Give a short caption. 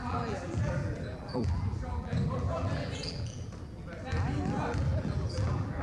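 Basketball bouncing on a hardwood gym floor during play, with the voices of spectators talking and calling out around it.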